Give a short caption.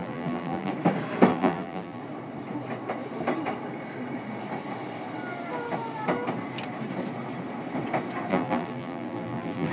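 JR East E233-1000 series electric train heard from inside its motor car while running between stations, with steady running noise and sharp clicks of the wheels over rail joints.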